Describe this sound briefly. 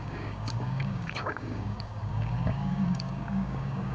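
A vehicle engine idling steadily: a low hum whose pitch wavers slightly, with a few faint clicks.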